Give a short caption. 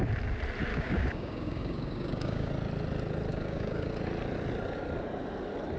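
Wind buffeting the microphone on a moving e-bike, a dense, gusty rumble.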